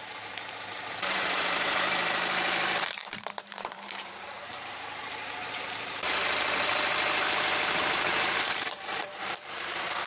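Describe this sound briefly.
A car engine idling while plastic toys crack under its tyre, in a run of short cuts.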